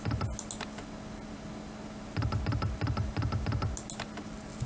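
Online slot machine game's reels spinning and stopping: rapid runs of clicks with low thuds, one ending about half a second in and another of about a second and a half starting midway, each followed by a brief high chime.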